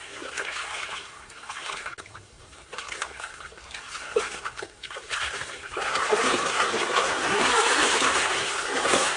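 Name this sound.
water splashing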